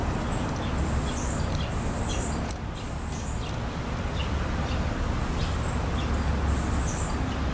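SpinYo fidget spinner being spun and handled by hand, with faint clicks from the spinner, over a steady low rumble. Short high chirps come in a few times.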